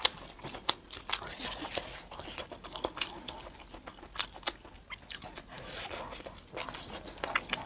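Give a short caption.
Close-miked chewing and biting of glazed grilled barbecue skewers.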